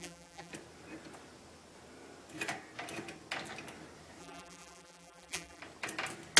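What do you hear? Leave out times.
Metal clicking and rattling as a locking C-clamp and a bandsaw blade are handled on a steel fixture.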